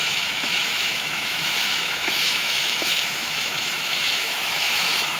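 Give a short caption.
Meat sizzling steadily in a wok over a wood fire as it is stirred.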